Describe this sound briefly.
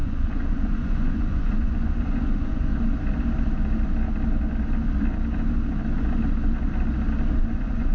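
Tecnam P92 Echo light aircraft's engine and propeller running steadily, heard from inside the cockpit, a loud low drone with cabin wind noise on final approach to land.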